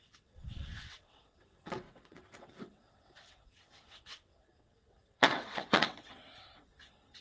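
Plastic printer housings being handled and set down on a stack: a dull thump about half a second in, a few light knocks, then two sharp clacks about half a second apart near the end.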